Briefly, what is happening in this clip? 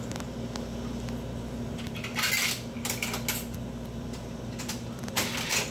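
Scattered metallic clicks, rattles and clatters from hands working at an open vending machine's coin mechanism.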